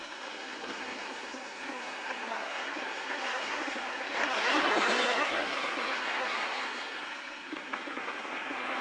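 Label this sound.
ocean waves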